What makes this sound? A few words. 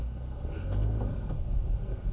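car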